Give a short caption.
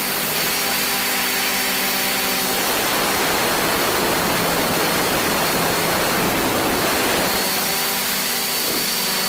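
Hexacopter motors and propellers droning steadily in flight, as picked up by the onboard camera. Their pitch dips and recovers now and then as the throttle changes, with a faint high whine underneath.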